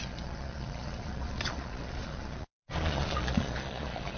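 Steady low rumble of a fishing boat under way, with water noise, cutting out completely for a moment about two-thirds of the way through.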